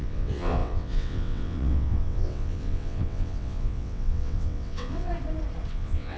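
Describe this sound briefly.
A moving elevator car: a steady low rumble inside the steel cabin, with faint, muffled voices.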